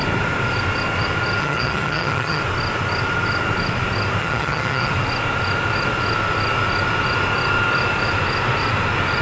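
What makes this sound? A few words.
insect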